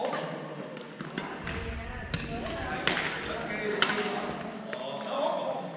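Badminton rackets hitting a shuttlecock during rallies: a series of sharp smacks echoing in a large gym hall, over background voices.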